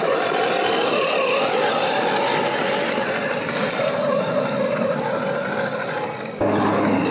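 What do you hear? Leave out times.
A 1/8-scale RC rock crawler running on a 550 brushed motor, its motor and gear drivetrain whirring as it crawls over rock.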